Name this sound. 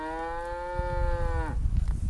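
cow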